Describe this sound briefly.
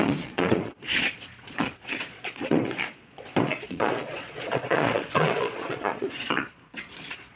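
Plastic paver moulds repeatedly knocked against a board to release freshly cast interlocking cement pavers: a steady run of sharp knocks and clatter, with a few longer, noisier stretches in between.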